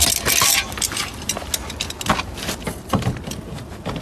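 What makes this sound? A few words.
blowtorch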